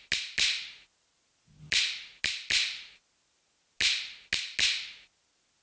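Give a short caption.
Finger snaps in a repeating rhythm.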